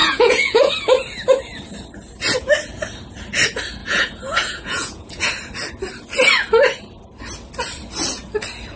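A woman laughing: a quick run of short chuckles in the first second and a half, then breathy giggles and snickers that stop and start.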